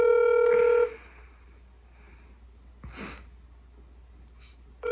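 Outgoing phone call's ringback tone played through a phone's speaker: a steady buzzy tone that stops about a second in and starts again near the end, the call ringing through and not yet answered.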